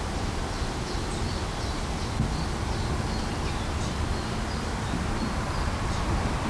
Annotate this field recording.
trigonometrischer punkt am weißen stein, udenbreth, eifel, belgische grenze, 05.07.2008, 17:10, wikipedia: Mit seinen 692 m ü. NN ist der Weiße Stein nicht nur der höchste Berg von Rureifel bzw. Nordeifel und die höchste Erhebung des linksrheinischen Nordrhein-Westfalen, sondern auch die zweithöchste Erhebung in Belgien, obgleich seine höchste Stelle (vermutlich) wenige Meter östlich der B 265 auf deutschem Gebiet liegt. Sie befindet sich an einer nicht genau gekennzeichneten Position innerhalb eines bewaldeten Bereichs, der die hiesig ovalförmige 690-Meter-Höhenlinie übersteigt und etwas nordwestlich von dem an der kleinen Zufahrtstraße rund 60 m west-nordwestlich eines Wasserbehälters bzw. nördlich eines Parkplatzes auf 689,4 m ü. NN befindlichen trigonometrischem Punkt liegt.